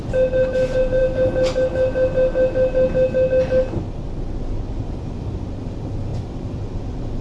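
MTR SP1900 (IKK-train) door-closing warning: a rapid beeping tone, about four beeps a second for three and a half seconds, while the doors slide shut. Then the steady low rumble of the train's running equipment.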